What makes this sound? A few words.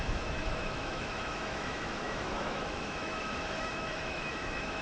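jet engine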